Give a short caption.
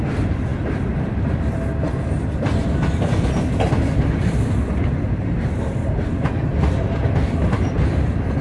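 Freight train cars, covered hoppers and tank cars, rolling steadily past with a low rumble and the clickety-clack of wheels over the rail joints. A faint wheel squeal comes and goes a few times.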